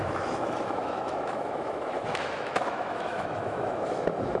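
Skateboard wheels rolling steadily over a concrete floor, a continuous rumbling rush, with a few sharp clicks about halfway through and near the end.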